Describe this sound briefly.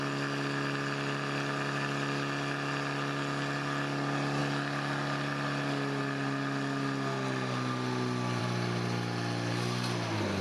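Portable fire pump's engine running, pumping water through the attack hoses.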